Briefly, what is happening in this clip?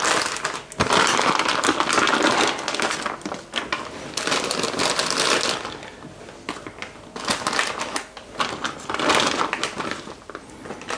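Clear plastic IKEA zip bag crinkling and rustling in irregular bursts as raw chicken thighs are pushed into it by hand, with short pauses between handlings.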